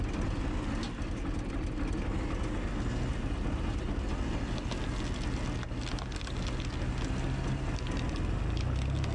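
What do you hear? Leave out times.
Tractor engine running steadily while a screw cone log splitter bores into a log, the wood cracking and splintering with sharp cracks now and then.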